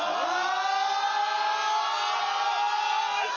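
A man shouting one long held 'oh' into a hand microphone, with other voices holding it alongside him, cut off near the end by a shouted 'shit'.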